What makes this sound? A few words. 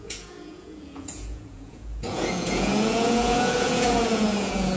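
mixer grinder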